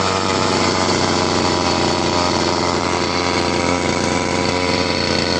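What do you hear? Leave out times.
Small two-stroke trimmer-type engine running steadily while driving an air-conditioner fan motor as a generator.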